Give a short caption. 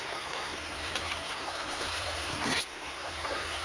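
Shallow stream flowing and trickling over rocks, a steady babbling.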